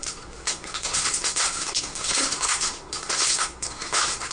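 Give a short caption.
Stack of Topps Chrome baseball cards being handled and slid against one another in the hand: a faint, irregular string of short scratchy swishes.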